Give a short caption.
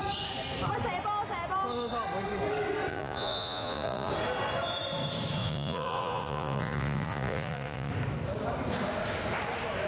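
Basketball bouncing on a wooden gym floor amid players' voices and calls, echoing in a large sports hall.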